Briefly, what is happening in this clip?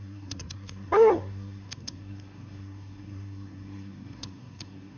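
A dog barking.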